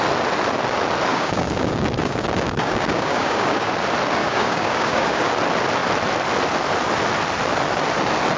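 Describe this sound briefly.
Loud steady rush of wind over the microphone of a camera moving at downhill speed, with road noise underneath.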